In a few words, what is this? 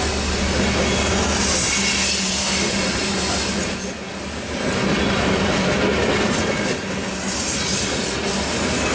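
freight train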